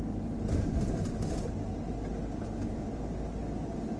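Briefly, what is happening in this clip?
Car driving at steady speed, heard from inside the cabin: a continuous low drone of engine and tyre noise.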